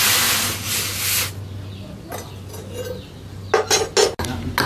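Hot leaf-spring steel knife blade hissing as it is quenched in a water trough, for about a second and a half. Then a few sharp metallic clinks as the blade and tongs are set down on the trough's stone edge, and a sharp knock near the end.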